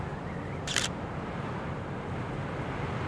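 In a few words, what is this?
camera shutter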